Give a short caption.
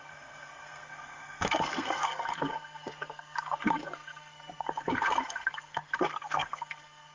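Underwater sound through a camera housing.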